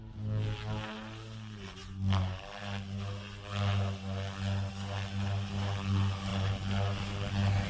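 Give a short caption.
Goblin RAW 500 electric RC helicopter in 3D flight: the rotor blades and motor hum, wavering in pitch as it manoeuvres.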